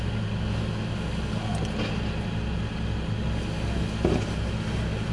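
Rear-loading garbage truck's diesel engine running steadily with a low hum, and a thump about four seconds in as trash is thrown into the rear hopper.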